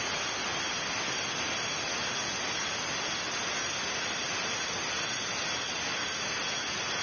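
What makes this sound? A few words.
angle grinder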